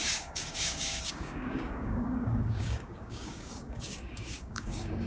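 Hands and a brush rubbing over a thin sheet of rolled dough on a wooden board: soft, repeated short swishing strokes as the sheet is smoothed and brushed.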